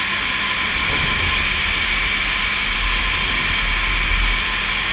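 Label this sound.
flash fire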